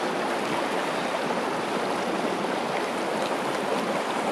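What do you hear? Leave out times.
A small burn running steadily, a continuous rush of flowing water, with a few faint clicks.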